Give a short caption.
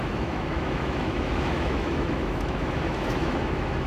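Steady road and engine rumble inside a car's cabin while driving at highway speed.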